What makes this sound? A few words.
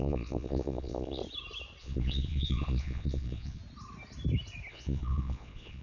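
bird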